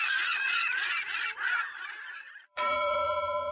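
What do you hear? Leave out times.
A flock of geese honking, many calls overlapping.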